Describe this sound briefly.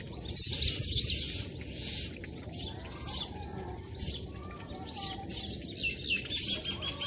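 Small songbirds chirping and twittering.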